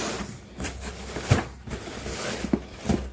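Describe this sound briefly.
Cardboard box flaps and shredded straw-like packing fill rustling as they are handled, with a few short knocks.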